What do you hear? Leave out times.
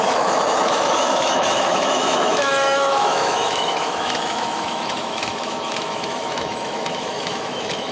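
Model Class 66 locomotive's DCC sound decoder playing a diesel engine sound (the real loco's EMD two-stroke V12) through its small onboard speakers, mixed with the rattle of model wagons rolling on the track.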